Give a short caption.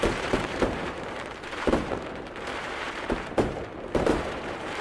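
Aerial fireworks display.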